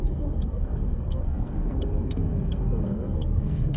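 Steady low rumble of a car heard from inside the cabin, with a regular high tick about three times a second and two sharp clicks, about two seconds in and near the end.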